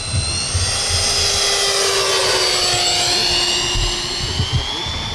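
Twin 70 mm twelve-blade electric ducted fans of an RC Boeing 737 MAX 8 model whining as it flies past. The whine swells to its loudest about halfway through, drops in pitch as the plane passes, then fades.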